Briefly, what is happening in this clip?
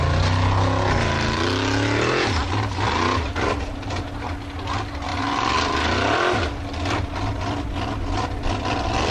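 Formula Offroad buggy's engine revving hard in repeated surges as it climbs a steep dirt hill. Its pitch rises and falls again and again.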